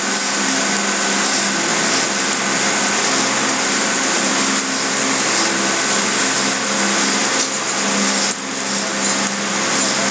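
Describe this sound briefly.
Steady, loud hiss with a buzzing hum underneath.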